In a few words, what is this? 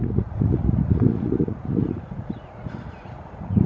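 wind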